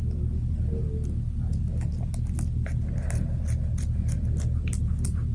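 Small scissors snipping at a stuffed toy's long fabric tag: a run of short, sharp snips and clicks, mostly from about one and a half seconds in, over a steady low hum.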